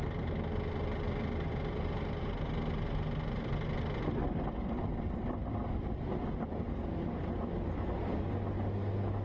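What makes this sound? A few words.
aircraft engine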